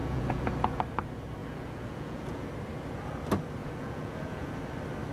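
Knuckles rapping about five times in quick succession on the side window of a stretch limousine, a light, slightly ringing knock on glass, over the steady low hum of the idling car.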